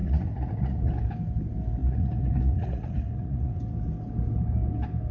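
Cabin noise inside a Boeing 777-300ER taxiing: a steady low rumble with a constant whine over it, and a tone that glides down in pitch near the end.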